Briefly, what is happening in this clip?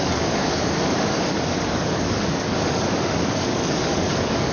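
Montreal rubber-tyred metro train running through a tunnel, heard from inside the car: a steady, loud rumble and hiss of running noise.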